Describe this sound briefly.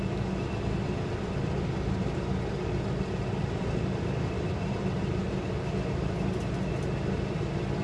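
A steady machine-like hum.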